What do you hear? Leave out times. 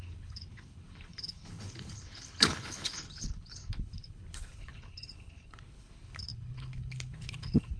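Handling noise in a small fishing boat while a caught shellcracker is brought aboard.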